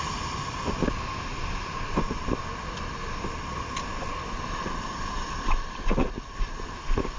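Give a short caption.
A boat's motor running steadily, its hum holding one pitch, with wind buffeting the microphone and water noise.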